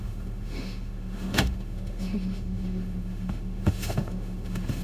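Gear being shifted around in a car trunk: scattered knocks and rustles, the loudest a sharp knock about one and a half seconds in, over a steady low hum.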